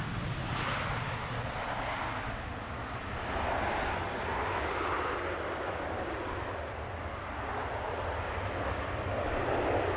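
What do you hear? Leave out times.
Bombardier Global 6000 business jet landing, its Rolls-Royce BR710 turbofans heard.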